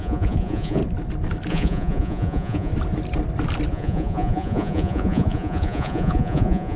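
Sounds of a wooden outrigger fishing boat at sea: a steady low rumble with a faint continuous hum, water washing against the hull, and scattered light clicks and knocks.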